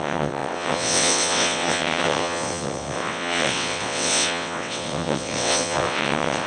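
Skis scraping and carving over snow under wind buffeting the camera's microphone. The hiss of the snow surges about every second or so as the skier turns.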